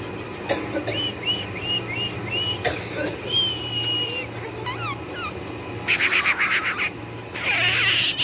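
Pit bull panting hard in two loud breathy bursts in the second half, the first in fast even pulses. Before that comes a run of about five short high chirps, then a longer high whistle-like tone and two quick falling chirps.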